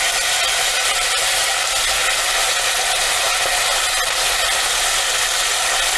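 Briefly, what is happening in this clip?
Raw chicken pieces frying in hot oil in a stainless steel pan, a steady sizzle with a few faint clicks.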